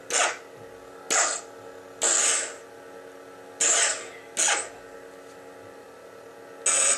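Lightsaber sound-board hum from a Plecter Labs Prizm 5.1 through a small 20 mm speaker, steady throughout, broken six times by short, sharp sound-font effects. The third is the longest.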